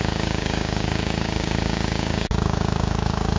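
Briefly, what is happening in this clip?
Small engine-driven water pump running steadily. Its sound shifts abruptly several times to a slightly different steady note.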